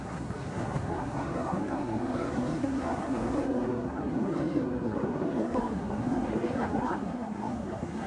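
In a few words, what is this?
jet aircraft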